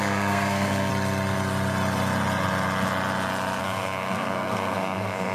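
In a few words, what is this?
aircraft engine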